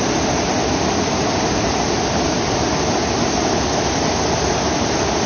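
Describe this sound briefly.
Waterfall cascading down a rock face into a pool and over rocks: a loud, steady, unbroken rush of water.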